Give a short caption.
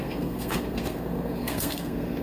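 Light clicks and taps, about five of them spread apart, as lemon slices are picked up off a plastic cutting board and put into a plastic bag.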